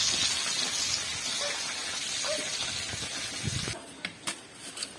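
Chicken frying in hot oil: a steady sizzle that stops abruptly about four seconds in, followed by a few sharp clicks.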